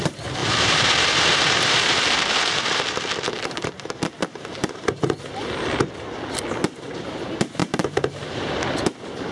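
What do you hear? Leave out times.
Aerial fireworks bursting: an irregular run of many sharp bangs.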